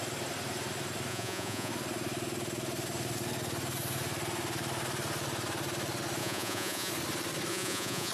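A motor engine running steadily off-screen, a low hum that grows a little louder about two seconds in, with a couple of short clicks near the end.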